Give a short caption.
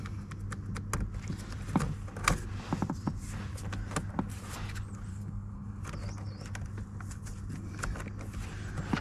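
Gloved hands working plastic wiring connectors and harness cables under a car seat: scattered clicks and rustles over a steady low hum.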